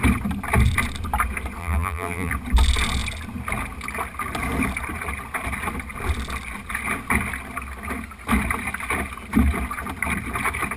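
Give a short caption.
Water slapping and rushing along the hull of an Optimist sailing dinghy under way, with wind buffeting the microphone and irregular knocks from the hull and rigging.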